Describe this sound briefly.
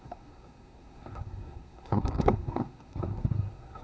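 Gill net being hauled by hand over the side of a wooden canoe.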